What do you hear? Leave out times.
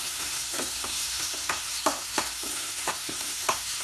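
Chopped vegetables (carrot, beans, tomato, green chilli) sizzling in hot oil in a kadai over a raised flame: a steady frying hiss with frequent short clicks and crackles.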